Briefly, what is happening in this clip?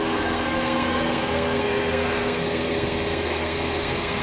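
CNC router for wood and sheet material running steadily: a constant machine hum with a few steady tones over a hiss.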